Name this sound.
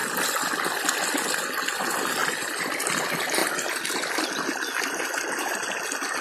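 water gushing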